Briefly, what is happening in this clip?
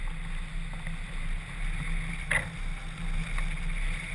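Steady rush of wind over a camera mounted on a hang glider in flight, with a low hum underneath and a few sharp clicks scattered through.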